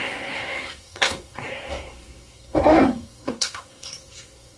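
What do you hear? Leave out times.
Terrycloth towel rubbing over skin and stubble, drying the face and head after a wet shave.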